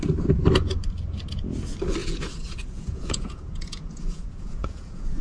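Scattered light clicks and rattles of multimeter test probes and loose wiring being handled against a removed heat-strip contactor, as the probes are set on its terminals for a resistance check.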